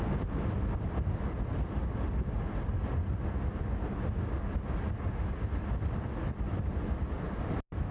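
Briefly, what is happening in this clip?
Steady rumbling noise of road traffic.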